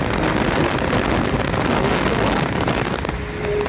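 Steady rushing wind and road noise from a car travelling at highway speed, with a faint steady engine tone showing briefly near the end.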